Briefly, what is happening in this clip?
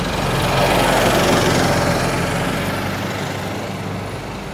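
A motor vehicle passing close by.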